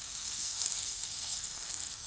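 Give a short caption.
Batter-coated mantis shrimp deep-frying in hot oil.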